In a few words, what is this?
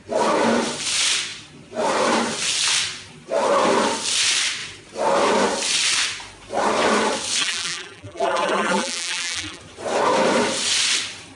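scrubbing brush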